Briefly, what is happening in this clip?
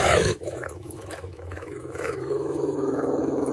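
Large black-and-tan dog growling in long low rumbles while mouthing a hand.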